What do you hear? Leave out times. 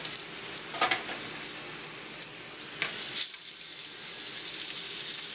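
Arepas frying in hot oil in a skillet: a steady sizzle, broken by a few sharp clicks of metal tongs against the pan and baking tray as they are lifted out.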